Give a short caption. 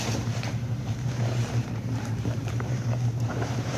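Steady low hum, with scattered faint rustles and clicks from a phone being handled close to the microphone.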